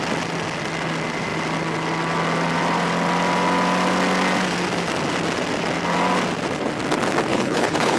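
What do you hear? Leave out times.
Formula Ford race car's engine heard from the open cockpit at racing speed, its pitch climbing under acceleration and easing back as the driver lifts.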